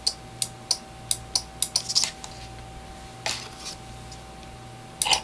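About a dozen sharp, irregular clicks as the controller's push button is pressed repeatedly to run the small DC motor in short bursts. The clicks come thick in the first half and sparser after, over a faint steady whine.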